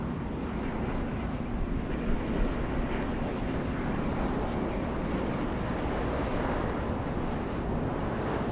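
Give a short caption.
Airbus A350-900 jet airliner's Rolls-Royce Trent XWB engines going by: a steady loud roar.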